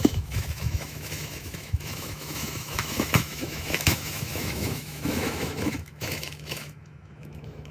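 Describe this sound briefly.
Handling noise from a Shimano Deore rear derailleur being turned over in the hands and set down on a soft blanket: irregular rustling and crinkling with scattered light clicks.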